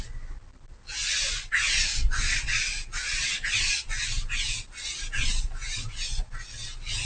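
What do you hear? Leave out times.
Lint roller being rolled back and forth over a fabric-covered tabletop.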